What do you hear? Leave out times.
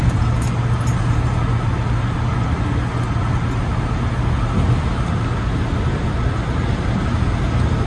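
Steady road and wind noise inside the cabin of a NIO ES8 electric SUV cruising at about 110 km/h, with a constant low drone and no engine sound.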